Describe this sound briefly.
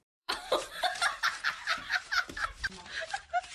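A stack of paper banknotes being riffled and counted by hand: a fast run of papery flicks.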